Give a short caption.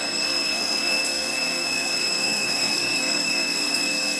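Rüsch RDU CNC beam drilling and sawing line running: a steady mechanical whir with several constant high-pitched whines.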